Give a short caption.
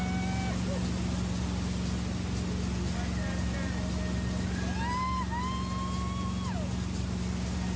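Boat engine running steadily at speed over the rush of the wake.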